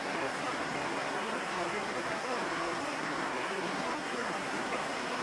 Soundscapes > Nature
River flowing downstream over rocks. Recorded with a ZOOM H6 and a Sennheiser MKE 600 Shotgun Microphone. Go Create!!!